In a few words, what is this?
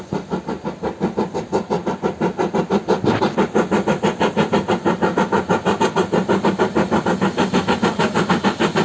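steam locomotive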